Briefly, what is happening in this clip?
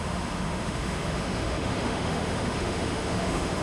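Nissan Skyline engine idling steadily through an aftermarket muffler.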